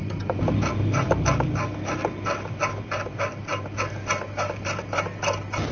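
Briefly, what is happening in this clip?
Screwdriver backing screws out of the plastic housing of a Playskool toy cassette recorder: scraping and creaking of metal on plastic, a few sharp clicks.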